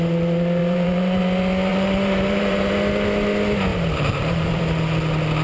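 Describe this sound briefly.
Motorcycle engine running under way.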